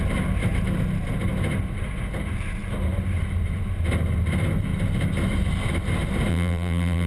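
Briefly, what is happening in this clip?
A 1951 Packard's straight-eight engine running steadily, heard through a hood-mounted camera's microphone with wind noise on it.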